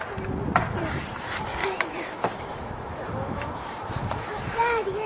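Skate blades and a skating-aid frame scraping and tapping across ice: a low steady hiss with a few sharp clicks. A child's short high voice sounds near the end.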